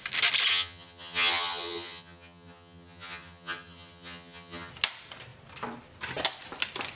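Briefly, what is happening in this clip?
Disposable foam and plastic plates and cups handled on a table: rubbing and scraping with many small clicks and taps.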